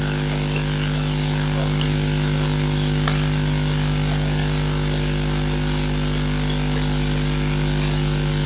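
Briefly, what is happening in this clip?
Steady electrical mains hum with a constant hiss, broken only by a few faint scattered clicks.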